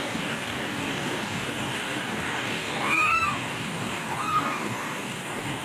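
Waterfall pouring steadily into a shallow rock pool, a constant rushing of falling water. Two short high calls rise above it, the louder about three seconds in and a fainter one a second or so later.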